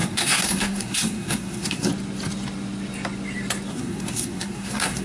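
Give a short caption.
Irregular clicks and clinks of metal and plastic parts being handled and knocked together as a PlayStation 2 console is taken apart with a screwdriver, over a steady low hum.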